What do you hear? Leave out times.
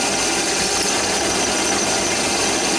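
Chinese mini lathe running steadily while a 10 mm drill in the tailstock chuck bores into the spinning workpiece.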